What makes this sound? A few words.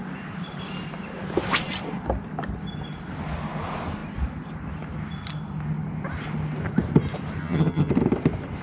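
engine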